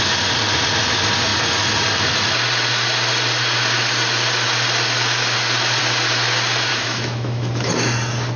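Metal lathe running steadily with a low hum, turning a small cast iron blank on a mandrel. Near the end the sound changes and there is a single short clink.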